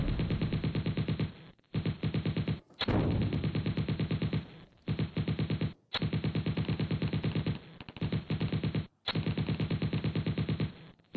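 Fireworks firing in fast rattling strings of bangs. The strings break off in several short dropouts, and a louder crack comes every few seconds.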